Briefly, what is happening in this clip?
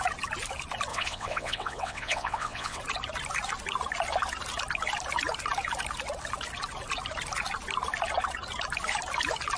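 A thin stream of water pouring and splashing steadily onto muddy plastic toy vehicles and the wet ground beneath them.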